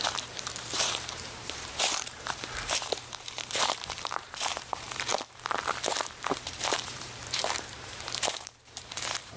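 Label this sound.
leaf litter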